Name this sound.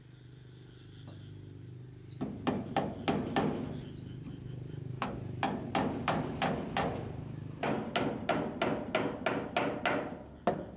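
hammer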